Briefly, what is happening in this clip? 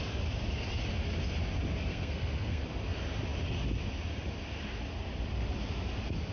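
A steady outdoor roar: wind rumbling on the microphone over the distant drone of jet aircraft at the airport, with a hiss that swells and fades.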